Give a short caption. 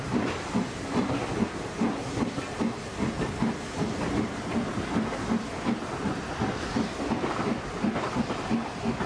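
Steam-hauled train heard from a carriage window close behind the locomotive.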